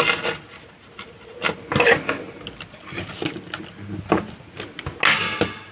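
Hand sewing through leather with waxed thread: a needle pulled through with pliers, giving a handful of scattered short rustles and small clicks, the strongest near the end.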